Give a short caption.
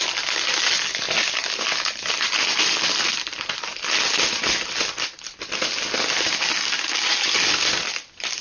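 Clear plastic bag crinkling as hands turn and squeeze it, the packaging of a bundle of diamond-painting drill packets, in a near-continuous run with a few brief pauses.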